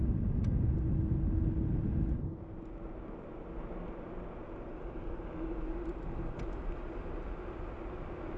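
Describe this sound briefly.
Ninebot Max G30P electric kick scooter riding along, its motor holding a steady hum over a low rumble.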